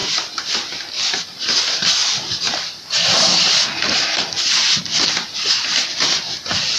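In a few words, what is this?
dough kneading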